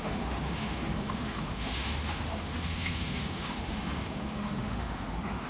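Rustling and swishing of tall reeds and grass stems as a person pushes through them, louder and brighter from about one and a half to three and a half seconds in.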